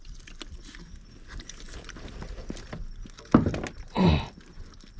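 Wet mangrove mud squelching and crackling as a hand digs into a mud crab's burrow, with scattered small clicks. A sharp knock comes about three and a half seconds in, followed by a short grunt that falls in pitch.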